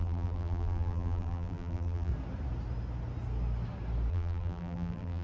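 City street traffic: a steady low rumble of vehicle engines.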